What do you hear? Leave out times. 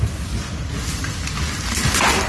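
Knocks and clatter as a tall corrugated panel is picked up and handled.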